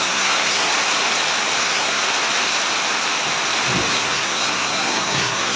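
Heavy rain pouring steadily onto a paved courtyard and open ground, an even hiss.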